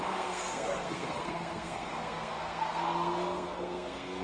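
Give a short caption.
Car engine running hard on a race circuit, its note holding high and rising and falling slightly as the car is driven through the corners, over the rush of tyres and wind.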